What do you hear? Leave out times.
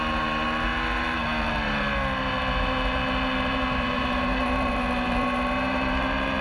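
Racing motorcycle engine at speed, heard from an onboard camera over rushing wind.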